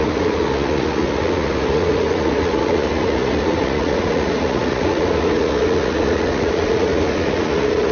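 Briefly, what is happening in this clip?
Christ Genius Vitesse car wash Turbo Dry blowers starting up and running through the drying stage: a loud, steady rush of air with a steady hum.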